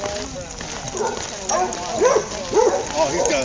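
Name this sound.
voices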